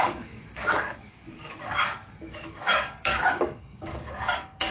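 Steel spoon scraping and clinking around a stainless steel kadai while stirring thick salna gravy, about one stroke a second.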